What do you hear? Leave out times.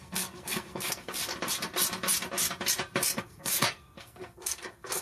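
Socket ratchet wrench clicking in quick runs of strokes as nuts and bolts are turned and checked.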